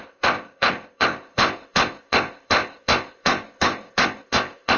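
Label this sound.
hammer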